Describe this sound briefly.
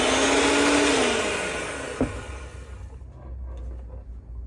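Black+Decker electric hand mixer running with its beaters in a thick peanut butter and cream cheese mixture: a steady motor whine that slows, surges back up briefly.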